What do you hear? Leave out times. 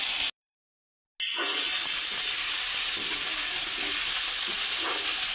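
Chopped brinjal and potato sizzling steadily as they fry in oil in a steel kadhai, stirred with a metal spatula.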